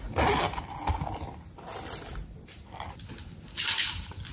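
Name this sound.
toy handling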